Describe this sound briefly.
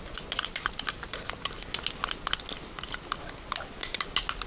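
Steel spoon clinking and scraping against a glass bowl as thick ground coconut paste is spooned out into a pot of curry: a busy run of light clicks.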